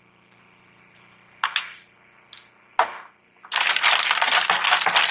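Two sharp clicks of small items being handled, then from about four seconds in a dense crinkling and rustling of packaging as hands rummage in a box of makeup.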